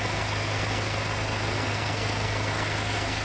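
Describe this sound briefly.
Hyundai Starex van's engine idling steadily, heard from underneath the vehicle, with a constant low hum.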